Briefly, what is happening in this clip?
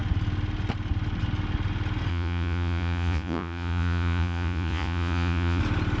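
A Dayang cargo motor-tricycle's engine running steadily under load on a rough, muddy dirt track, a constant low hum with frequent small knocks and rattles.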